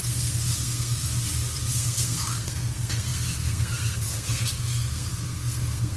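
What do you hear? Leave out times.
Seafood sizzling on a teppanyaki steel griddle, with scattered taps and scrapes of metal spatulas.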